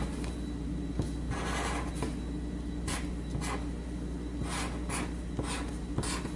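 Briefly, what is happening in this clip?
Pen tip scratching across paper in a series of short, separate strokes as a word is written by hand.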